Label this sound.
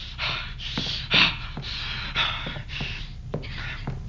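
breathing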